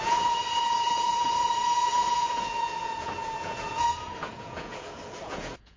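Narrow-gauge steam locomotive's whistle blowing one long, steady blast, over the rattle of the train's carriages running on the track. The whistle stops about three and a half seconds in, and the wheels keep rattling.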